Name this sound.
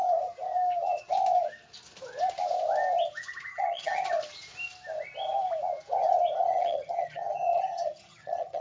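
dove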